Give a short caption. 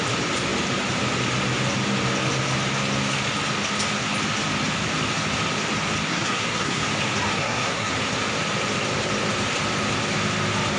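Steady hiss of heavy rain mixed with the hum of jammed city traffic, with a faint steady whine throughout.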